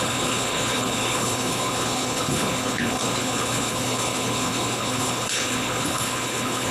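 Steady mechanical hum of running test equipment, broken by a few light clicks and knocks. The sharpest click comes about five and a half seconds in, as a button on the valve test rig's counter control box is pressed.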